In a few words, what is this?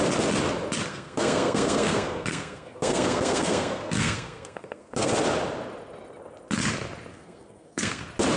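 fireworks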